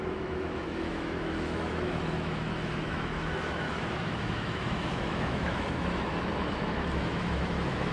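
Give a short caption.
Boeing 737 jet engines at takeoff power.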